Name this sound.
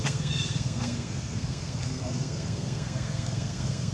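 ambient hum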